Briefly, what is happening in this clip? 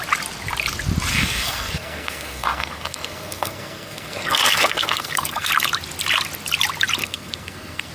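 Raw chicken thighs being washed by hand in a shallow stream.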